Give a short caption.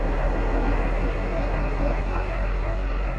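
Articulated lorry reversing slowly, its diesel engine running at low revs.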